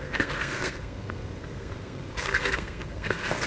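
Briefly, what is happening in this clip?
Pages of a paperback artbook being turned one after another: a string of faint, short paper rustles, about six or seven of them.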